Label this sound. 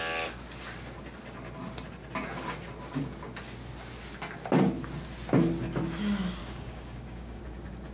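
dog clippers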